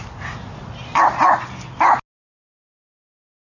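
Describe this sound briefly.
Dog barking: about eight short barks in three quick groups.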